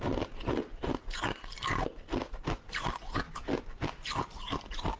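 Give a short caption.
Ice being bitten and crunched between the teeth close to the microphone, a dense run of sharp crunches and chewing.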